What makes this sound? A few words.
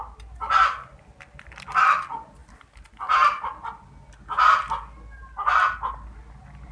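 chicken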